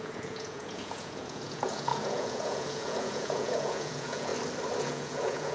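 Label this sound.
frying onions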